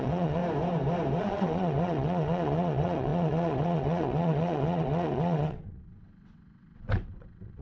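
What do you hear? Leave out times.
Hercules ZXB four-cylinder flathead engine on a military Hobart generator being cranked over without catching.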